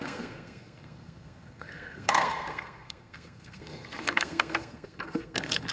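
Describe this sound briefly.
Scattered clicks and clinks of hand tools and parts being handled during engine intake disassembly.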